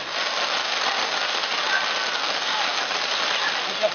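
Heavy rain pouring onto a wet street: a steady, even hiss of downpour.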